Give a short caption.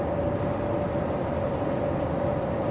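Steady cabin noise inside an Airbus A321neo climbing after take-off: engine and airflow rush with a constant hum.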